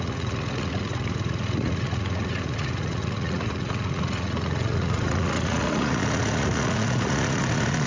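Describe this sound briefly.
Small outboard motor of a coaching launch running steadily.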